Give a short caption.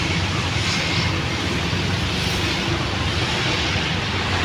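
Diesel locomotive engine running in the distance.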